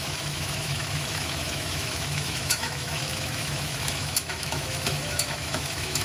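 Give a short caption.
Food sizzling as it is stir-fried in a pan, with frequent short clicks and scrapes of the spatula over a steady low hum.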